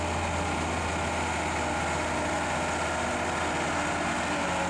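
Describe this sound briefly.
Unimog off-road trucks' diesel engines running under load at crawling speed.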